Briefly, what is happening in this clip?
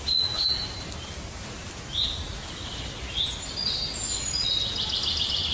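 Forest ambience with birds chirping and calling.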